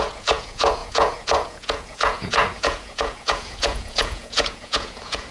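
Chef's knife chopping green onions on a wooden cutting board: a steady run of sharp strikes, about three a second, that thins out near the end.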